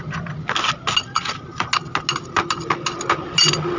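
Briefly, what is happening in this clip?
Steel wrench clinking and ticking against the aluminium cylinder head of a Honda Supra as the valve cover is loosened: a string of sharp, irregular metal clicks.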